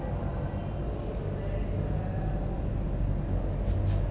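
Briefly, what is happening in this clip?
Steady low rumbling background noise.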